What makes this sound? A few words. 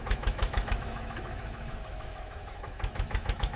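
tractor engine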